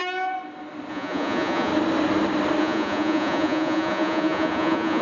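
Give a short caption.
EP08 electric locomotive pulling out with a whine that slowly rises in pitch as it gathers speed.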